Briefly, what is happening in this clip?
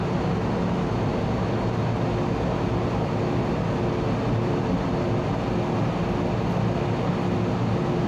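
MTR M-Train electric metro train standing at a platform with its doors open, giving off a steady hum. A faint tone repeats evenly through it.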